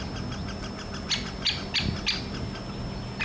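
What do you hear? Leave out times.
Great spotted woodpecker giving its sharp, single 'kik' warning call over and over at uneven intervals, sometimes several in quick succession.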